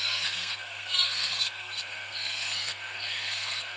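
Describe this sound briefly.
Handheld rotary mini grinder cutting notches into the steel edge of a plane blade: the motor spins up and runs steadily, with a series of short, louder grinding bursts as the bit bites into the steel.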